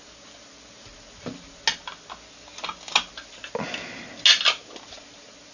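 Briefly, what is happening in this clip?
Light clicks and taps of trading cards and a clear plastic card holder being handled and set down on a tabletop, with a soft sliding rustle a couple of times.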